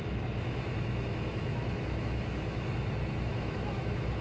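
Fishing boat's engine running steadily under way, with a deep, even drone.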